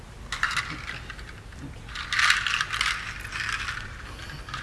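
Hand-held rattle shaken softly in a few short bursts, about half a second in and again around two to three seconds in.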